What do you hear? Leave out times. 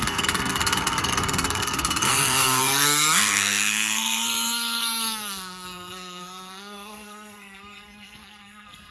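RC hydroplane's two-stroke engine running loud and steady.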